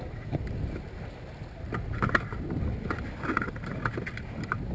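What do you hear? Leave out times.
Small open-bow boat trolling slowly through light chop.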